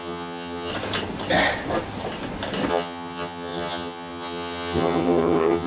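Plastic wrapping rustling and crinkling as it is worked and pulled off a hard banjo case, with the loudest rustle near the end as the wrap comes free.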